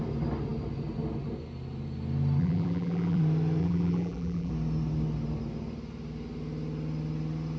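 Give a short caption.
GMC Yukon's 4.8-litre V8 with a straight-piped catback exhaust running on a chassis dyno.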